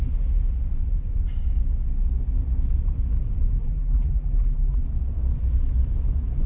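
Vehicle driving along a wet gravel road, heard from inside the cab: a steady low rumble of tyres and engine.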